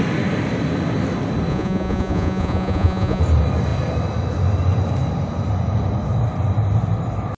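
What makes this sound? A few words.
light rail train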